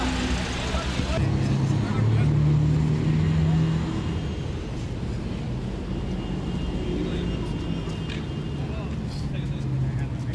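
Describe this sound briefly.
Busy street sound: a car engine running close by, with a crowd of people talking and calling out around it.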